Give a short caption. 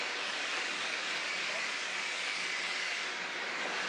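Steady running of heavy diesel engines.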